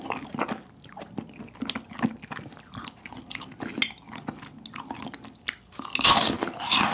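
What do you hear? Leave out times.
A large meringue cookie being bitten and chewed close to the microphone: dense, crisp crunching throughout.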